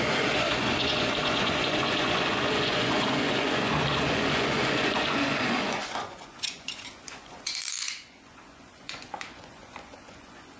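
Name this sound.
3D printer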